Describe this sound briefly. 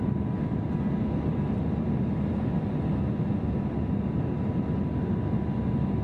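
Steady in-flight cabin noise of an Embraer E175 jetliner: the even drone of its wing-mounted General Electric CF34 turbofans and the airflow over the fuselage, with a thin steady whine above the rumble.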